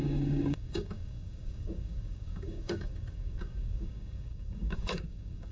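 A small ceiling exhaust fan hums steadily, then cuts off sharply with a click a little under a second in. Three sharp plastic switch clicks follow, the last the loudest, from the pod's wall control panel with its ventilation-fan switch.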